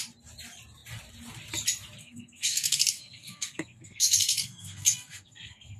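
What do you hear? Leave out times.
Caged aviary birds: repeated short bursts of wing flapping and bird calls, with the rustle of dry nest straw as the nests are handled.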